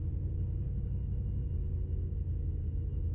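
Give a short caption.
Turbocharged Toyota 1UZ quad-cam V8 in a KE20 Corolla, heard from inside the cabin.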